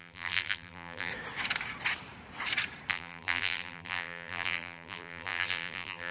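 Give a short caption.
A pair of Hung Gar double knives swung through a drill.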